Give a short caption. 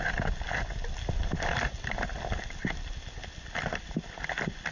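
Underwater ambience through a GoPro's waterproof housing: a steady low rush of water moving past the camera as the diver swims, with irregular sharp clicks and crackles throughout.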